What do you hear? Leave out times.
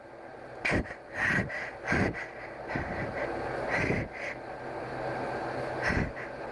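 A person sneezing repeatedly, with short sharp breaths between the sneezes.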